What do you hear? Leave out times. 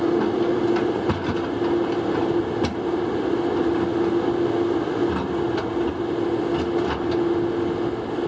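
A Kobelco SK235SR zero tail swing excavator's diesel engine runs with a steady whine while its quick coupler releases one bucket and picks up another.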